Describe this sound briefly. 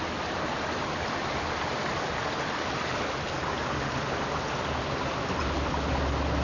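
River water rushing steadily through a rapid.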